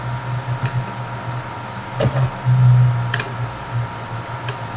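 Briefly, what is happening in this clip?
Computer mouse clicks and keyboard keystrokes, irregular and often in quick runs, over a steady faint electrical hum.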